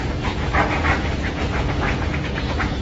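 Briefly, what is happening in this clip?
A towel being rubbed vigorously back and forth over a cricket pad to dry it, a quick, even run of rubbing strokes.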